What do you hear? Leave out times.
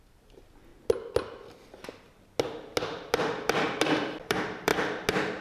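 Hammer driving iron nails into a stacked leather boot heel.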